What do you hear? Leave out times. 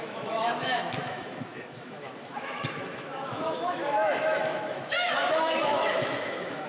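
Players' shouts in a large indoor sports hall during a football match, with several short thuds of the ball being kicked in between.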